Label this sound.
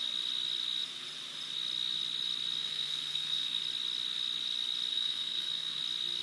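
insect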